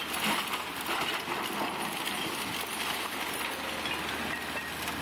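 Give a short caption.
Komatsu and Cat hydraulic excavators tearing down a timber-and-brick building: a continuous clatter and crunch of splintering wood, breaking brick and falling debris, many small knocks and clinks, over the low steady run of the diesel engines.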